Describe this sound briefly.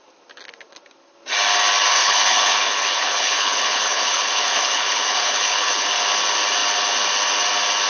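Milling machine spindle running with a steady whine while an end mill spot-faces a cast-iron steam engine cylinder.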